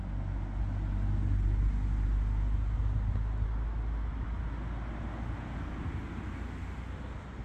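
Road traffic circling the roundabout, a vehicle passing with a low rumble that swells to its loudest about one and a half seconds in and then slowly fades. The sound cuts out for a split second at the very start.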